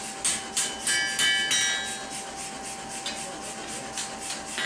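Blacksmith's hand hammer striking sheet metal on an anvil. A quick run of blows comes about three a second, several with a bright metallic ring after them. After about two seconds the strikes become lighter and sparser taps.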